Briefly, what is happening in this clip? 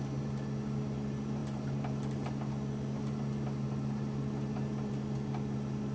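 Ponsse Ergo forest harvester's diesel engine running steadily, heard from inside the cab as the machine travels along a trail.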